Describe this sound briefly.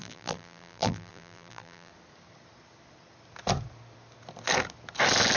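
Screwdriver backing out a Torx screw behind the interior handle of a car's rear door panel.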